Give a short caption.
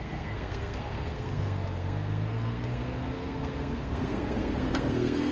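Street traffic heard from a moving bicycle: a low, steady rumble of vehicle engines.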